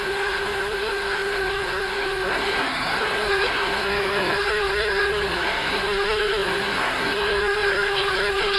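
Steady hum and hiss in an Airbus A320 cockpit as the airliner slows on the runway after landing, with one faint click near the end.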